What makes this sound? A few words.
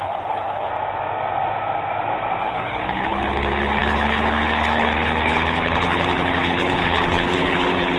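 multirotor drone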